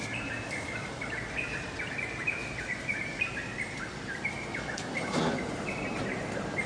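Many small birds chirping in a garden, a steady stream of short high notes. A brief, louder, lower-pitched call sounds about five seconds in, and there are a few faint clicks.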